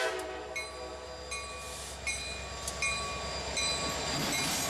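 EMD diesel locomotive passing close by with a steady low rumble; its horn cuts off just after the start. A bell rings about once every three-quarters of a second over the rumble.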